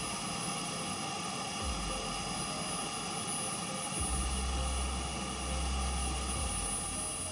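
Kingtech K-130 G4 model jet turbine running steadily, a continuous high whine over a dense rushing hiss, with low rumbles coming and going.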